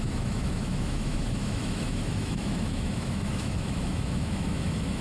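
Car idling, a steady low rumble, with a couple of faint knocks, one just after the start and one about halfway through.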